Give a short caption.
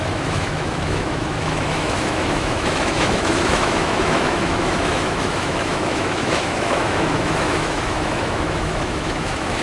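Waves breaking and churning water, with boat engines running and wind buffeting the microphone.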